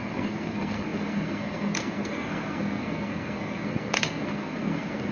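Small plastic clicks as a landing-gear bogie is pushed into the gear bay of a 1:200 model airliner: a light click about one and a half seconds in and a louder double click about three and a half seconds in. Under them runs the steady hum of a room fan.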